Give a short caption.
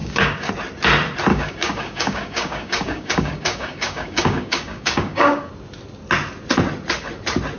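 Chef's knife chopping green onions on a wooden cutting board: quick runs of sharp knife strikes on the board, broken by a few short pauses.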